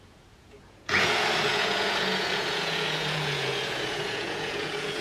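Electric power drill starting about a second in and running continuously, its pitch slowly falling.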